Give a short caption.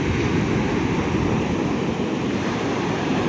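Sea surf breaking on a sandy beach: a steady rush of waves and foam washing up the sand, swelling a little now and then as bigger breakers come in.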